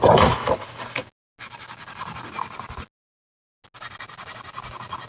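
A pen scratching briefly on paper, which stops about half a second in, then near silence with a faint hiss.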